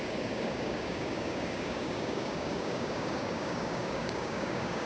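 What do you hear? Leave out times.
Fast river rushing over rocks below, a steady, even noise of running white water.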